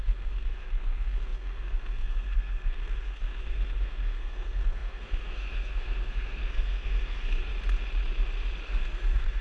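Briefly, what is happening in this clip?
Wind buffeting the rider's camera microphone over the steady rolling noise of a drift trike's wheels on asphalt at speed downhill.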